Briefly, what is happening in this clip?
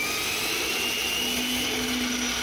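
Electric aluminium-cutting saw switched on.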